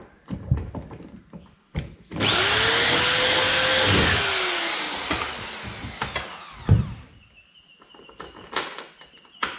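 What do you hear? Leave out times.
Power drill boring a hole in an aluminium boat gunwale.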